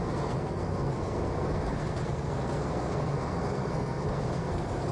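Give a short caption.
Dennis Trident double-decker bus heard from inside the passenger saloon while under way: the diesel engine and driveline running steadily, their pitch stepping up and down several times, over constant road and body noise.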